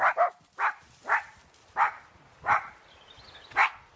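Jack Russell terrier barking in an excited run of about seven sharp barks: a quick pair at the start, then single barks that come more slowly.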